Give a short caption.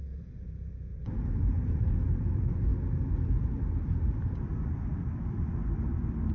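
Road and engine rumble inside a moving car's cabin, a steady low noise.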